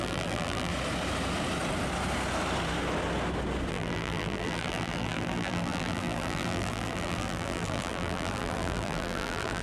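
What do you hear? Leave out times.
Steady road traffic passing close by: motorcycles, cars and heavy diesel trucks driving past in a continuous mix of engine sound.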